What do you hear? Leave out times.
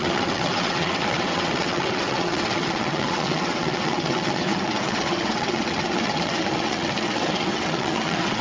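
Steady drone of a pusher boat's diesel engines with churning water, heard from above in the lock chamber.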